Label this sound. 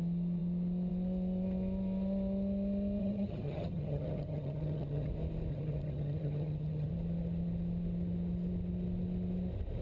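car engine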